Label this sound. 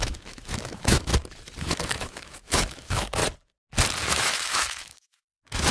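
paper bag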